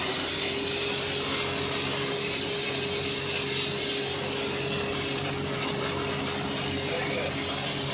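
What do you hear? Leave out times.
Dry ice blasting gun firing a continuous blast of compressed air and dry ice.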